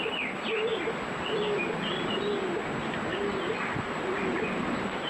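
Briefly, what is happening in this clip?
A pigeon cooing in a steady run of low, evenly spaced coos.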